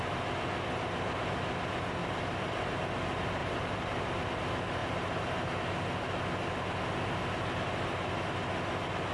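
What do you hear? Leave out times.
Steady, loud drone of a ship's engine room, with auxiliary machinery running and a steady whine through it. The main diesel engine itself is stopped for a crankcase inspection.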